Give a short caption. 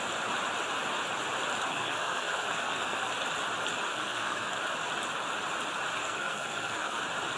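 Steady rain falling on banana leaves and a shed roof, an even hiss that holds at the same level throughout.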